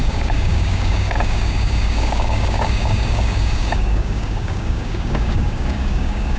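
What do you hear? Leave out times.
Mercedes-Maybach G 650 Landaulet's V12 engine driving on a dirt track, heard as a heavy low rumble of engine, tyres and wind with scattered ticks of grit and stones.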